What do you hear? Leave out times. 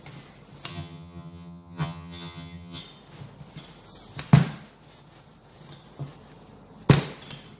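Kitchen clatter of pizza dough being rolled out: irregular knocks of a wooden rolling pin on a wooden board, with a few short metallic clinks from the baking tray.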